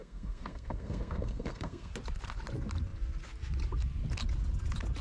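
Irregular clicks and knocks of fishing tackle being worked while a large hooked fish is fought from a kayak, over a constant low rumble.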